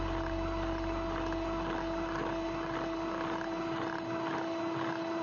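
Electric hand mixer running steadily, its beaters churning a thick creamy mixture in a bowl, with a constant motor whine.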